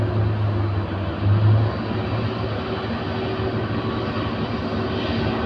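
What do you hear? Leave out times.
Steady low rumble and hum of a large container ship's engines as it moves slowly in to berth.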